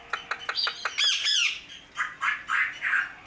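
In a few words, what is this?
parrot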